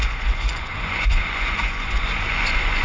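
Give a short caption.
Trek Session 8 downhill mountain bike descending a dirt trail, heard from a helmet camera: a steady rush of tyres on dirt and moving air, with irregular knocks and thumps as the bike rattles over bumps.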